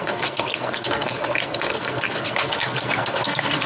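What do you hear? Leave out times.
Steam hissing from the boiler fittings of a small coal-fired model steamboat while it raises steam.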